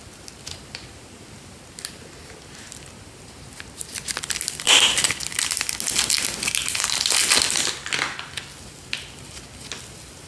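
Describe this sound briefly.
Thin plastic bags crinkling as soft modelling clay is squeezed out of them by hand, in two spells of rustling.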